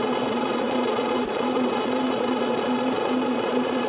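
Steady electrical hum at one mid pitch with a fainter overtone, from the car-amplifier test bench running two amplifiers near full power with about 430 amps flowing through the power wire.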